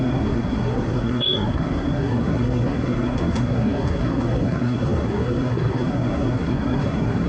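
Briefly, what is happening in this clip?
Steady low hum and hiss of room background noise, unchanging throughout.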